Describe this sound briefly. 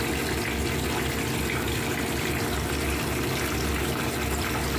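Whole fish deep-frying in a pan of hot oil: a steady, dense sizzle and crackle of bubbling oil, with a faint low hum underneath.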